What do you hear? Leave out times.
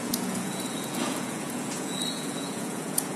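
Soldering iron melting solder onto a battery terminal: sparse, faint crackling ticks of flux and solder, over a steady low hum.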